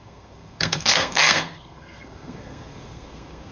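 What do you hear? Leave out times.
Small metal clicks and light scraping of a screwdriver working the screws of a two-stroke magneto's contact-breaker points and ignition coil.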